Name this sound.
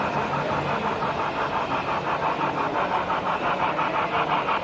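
model locomotive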